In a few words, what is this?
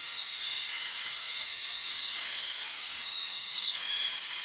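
CNC router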